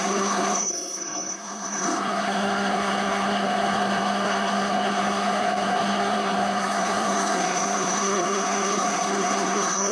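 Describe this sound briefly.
Metal lathe running, a carbide boring bar cutting inside the bore of a hard alloy roller blank: a steady machine hum under the cutting noise.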